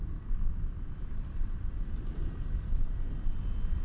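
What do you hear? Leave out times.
Scania tipper truck and a Fendt tractor with a loaded forage wagon driving across a harvested maize field, their diesel engines running under a heavy low rumble.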